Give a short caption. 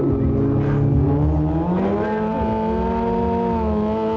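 Sportbike engine revved hard and held at high revs.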